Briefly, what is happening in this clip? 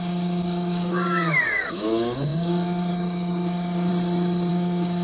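Small DC-motor PCB drill on a stand running steadily while drilling component holes in a printed circuit board.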